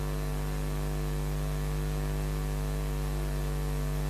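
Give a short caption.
Steady low electrical mains hum with a buzz of overtones above it and faint hiss.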